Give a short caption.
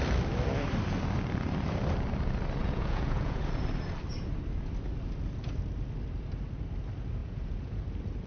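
Massed motorcycle engines of a large biker horde running together in a dense rumble.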